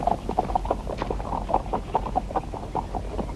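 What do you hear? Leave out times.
Hoofbeats of a caravan's pack animals walking.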